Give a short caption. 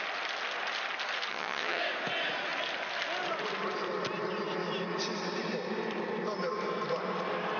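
Live pitch-side sound of a football match: voices shouting and calling across the pitch over a steady crowd murmur, with occasional thuds of the ball being kicked.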